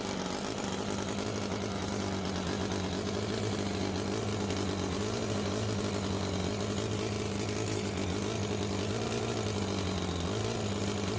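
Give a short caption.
ENJOMOR 10cc Whippet single-cylinder four-stroke flathead (side-valve), water-cooled petrol model engine running fast and steady.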